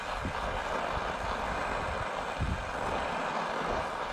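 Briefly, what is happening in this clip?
Oxy-fuel torch flame burning steadily as it preheats the broken handle joint of a cast iron skillet before nickel-rod welding.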